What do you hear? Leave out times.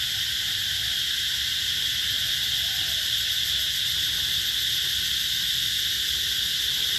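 A chorus of cicadas singing: a dense, steady, high-pitched drone that holds unbroken.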